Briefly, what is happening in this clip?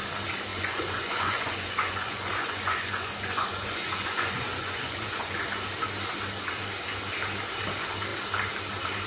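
Chicken frying in hot oil under the lid of a frying pan on a turned-down gas flame.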